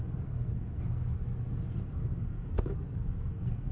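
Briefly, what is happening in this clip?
A steady low mechanical hum.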